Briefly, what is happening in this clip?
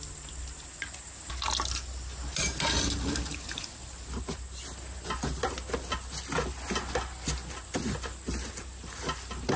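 Metal kitchen utensils clicking and scraping against a stainless pot and a metal sieve as cooked chokecherries are scooped out and worked through the sieve.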